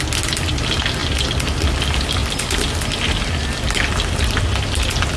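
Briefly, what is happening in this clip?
Breadcrumb-coated frog pieces deep-frying in hot oil in a wok: a steady sizzle peppered with many small crackling pops.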